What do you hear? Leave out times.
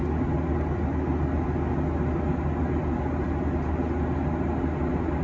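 Steady, low drone of a Boeing 737-800 in flight, its CFM56 engines and rushing air, heard inside the passenger cabin.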